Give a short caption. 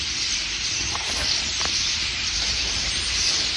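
A large flock of starlings chattering, a dense steady wash of many overlapping calls, over a low background rumble.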